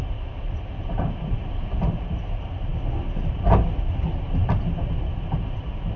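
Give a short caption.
Long-distance passenger train running, heard from inside the carriage: a steady low rumble of wheels on the track, with irregular sharp knocks and clicks as the wheels cross joints in the rail.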